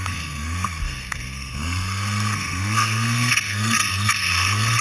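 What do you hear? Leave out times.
2012 Arctic Cat M1100 Turbo snowmobile's turbocharged three-cylinder four-stroke engine being revved up and down over and over while the sled is ridden through deep snow.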